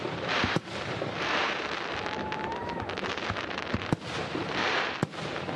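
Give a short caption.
Aerial firework shells bursting in a display.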